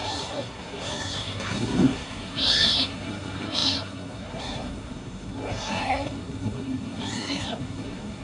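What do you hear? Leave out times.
Kittens mewing over and over.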